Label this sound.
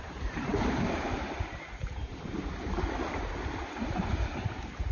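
waves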